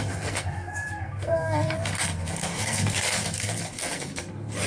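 Cardboard charger box and plastic packaging being handled and opened, with soft rustles and a louder crinkle a little after three seconds. A bird calls faintly about a second in.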